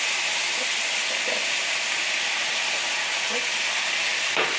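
Steady sizzling of chicken, egg and freshly added cooked rice frying in a hot oiled skillet, with a single sharp knock about four and a half seconds in.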